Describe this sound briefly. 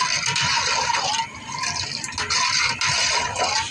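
Fresh milk being ladled and poured in an aluminium cooking pot, splashing and trickling in stretches with a couple of short pauses.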